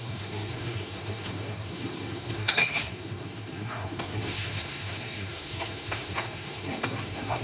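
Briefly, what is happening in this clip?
Chopped onion sizzling in hot mustard oil in a kadai, stirred with a metal spatula that clicks and scrapes against the pan.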